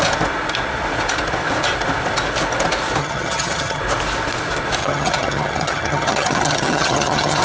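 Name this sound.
sewing machine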